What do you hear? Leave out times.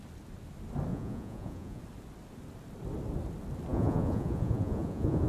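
Steady rain with rolling thunder.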